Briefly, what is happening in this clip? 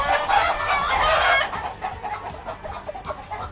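Chickens in backyard pens: several roosters crowing again and again, their calls overlapping, with clucking in between.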